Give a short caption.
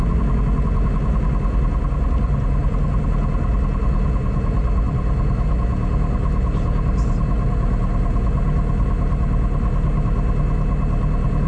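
Beechcraft Musketeer's single piston engine and propeller running at taxi power, heard from inside the cockpit as a steady low drone. The camera rattles on its mount, which muddies the sound.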